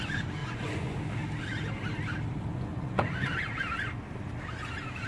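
Boat engine idling, a low steady hum, with one sharp click about three seconds in.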